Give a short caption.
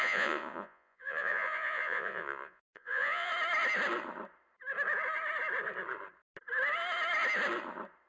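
A horse whinnying.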